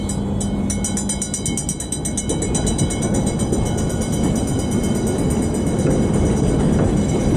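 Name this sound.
tram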